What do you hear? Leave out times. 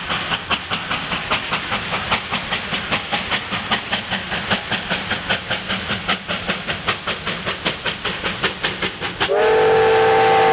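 Two R class Hudson steam locomotives double-heading a passenger train past at speed: rapid exhaust chuffing.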